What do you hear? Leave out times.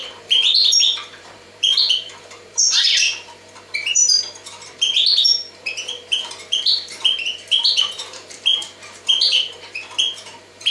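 European goldfinch singing.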